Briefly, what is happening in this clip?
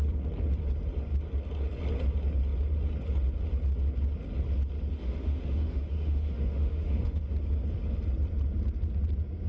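Steady low rumble of wind buffeting the microphone of a bike-mounted camera while cycling, mixed with road noise from the ride.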